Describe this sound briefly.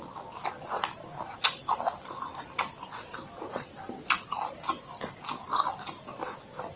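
A person biting and chewing raw round green eggplants (terong hijau): sharp crunches and mouth clicks at irregular intervals.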